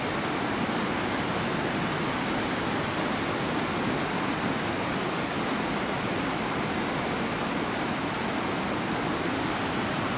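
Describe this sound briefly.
Fast mountain stream rushing over rocks in white-water rapids: a steady, loud rush of water that does not let up.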